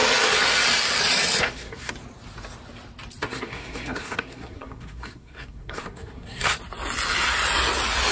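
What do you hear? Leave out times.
A sheet of paper being sliced against the freshly sharpened edge of a brush axe blade, a sharpness test.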